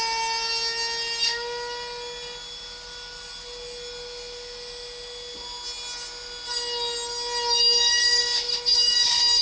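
Trim router fitted with a 1/4-inch upcut spiral bit, running with a steady high whine. It drops quieter around the middle, then grows louder and rougher from about six and a half seconds in as the bit cuts a slot in the wooden panel.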